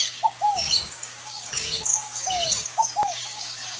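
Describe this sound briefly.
A chorus of wild birds: many high chirps and twitters over a lower, short arching call note repeated again and again.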